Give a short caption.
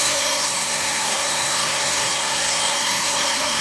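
Cordless battery-powered vacuum cleaner running steadily while vacuuming a carpet: a constant rush of air with a steady motor whine.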